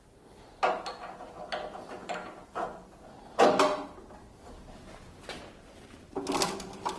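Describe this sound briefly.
A handful of sharp knocks and clatters, each with a short ringing tail, as a wooden board is handled against a combination jointer/thickness planer that is not running.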